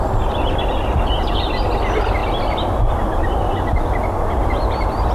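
Small birds chirping and twittering in quick short notes over a steady low rumble, with a few faint low thumps.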